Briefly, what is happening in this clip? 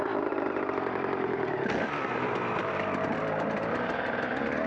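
KTM EXC enduro motorcycle engine running while riding a rough dirt trail, its pitch rising and falling with the throttle.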